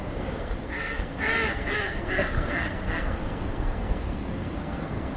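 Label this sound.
waterfowl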